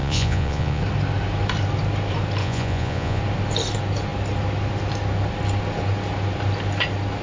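Sips and slurps of hot takwe (ginger drink) taken straight from a plastic bowl, with a few light clicks of a metal spoon against the bowl, over a steady low hum.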